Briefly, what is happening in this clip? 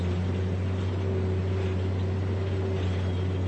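Heavy earthmoving machine's diesel engine running.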